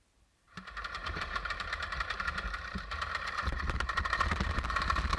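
Paramotor engine and propeller coming in suddenly about a second in and running hard for a hill launch, growing louder again a little past halfway.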